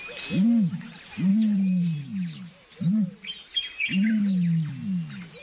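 A large animal gives about four low calls that rise and then fall in pitch, each lasting under a second, while small birds chirp faintly in the background.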